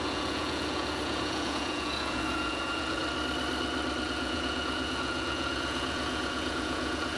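Whipple-supercharged 5.0 Coyote V8 of a 2016 Mustang GT idling steadily. It is running on a newly installed return-style fuel system, with fuel pressure at about 50 psi, after a dead fuel pump had left it unable to start.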